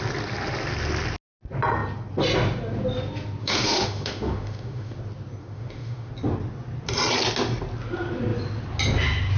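Sauce simmering with a steady bubbling hiss in an aluminium wok. After a brief dropout, a metal utensil scrapes and clinks against the wok several separate times as the fish and vegetables are moved.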